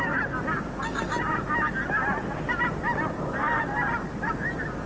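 A flock of wild geese honking in flight, many overlapping calls in quick succession.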